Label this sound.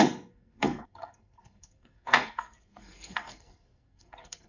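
torque wrench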